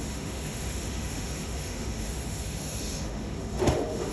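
Cutting torch hissing steadily as it burns through the metal restraint at a ship's bow. The hiss falls away a little after three seconds, and then come two sharp bangs with a short ring, less than a second apart, near the end.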